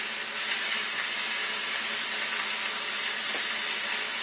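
Garlic and olive oil sizzling steadily in a hot frying pan, with one faint tick about three and a half seconds in.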